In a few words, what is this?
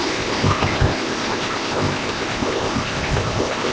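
stream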